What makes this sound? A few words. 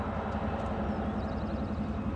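freight train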